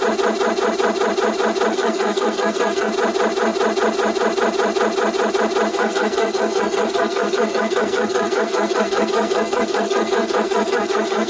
Rough Car Motor
I sound of an old car in need of repair